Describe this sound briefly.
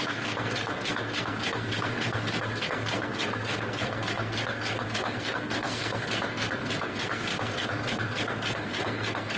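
Plastic bottle-cap moulding machine running: a rapid, steady clatter of clicks over a constant low hum.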